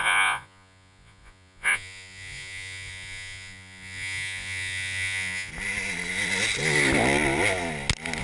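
Dirt bike engines revving up and down under load on a steep hill climb, broken by a short gap about half a second in. Later a bike revs hard as it passes close by about seven seconds in, followed by a single sharp click.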